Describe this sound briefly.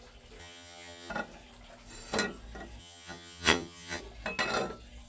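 A metal utensil scraping and clinking against a metal pot of cooked rice.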